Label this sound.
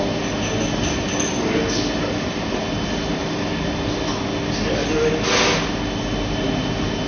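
room noise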